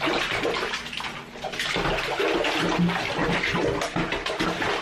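Bath water splashing and sloshing as a small terrier-mix dog in a life jacket paddles its legs in a bathtub, held up by hand. The splashing gets busier and louder about two seconds in.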